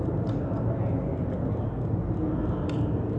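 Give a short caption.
Steady low background hum and rumble of room noise, with a few faint clicks.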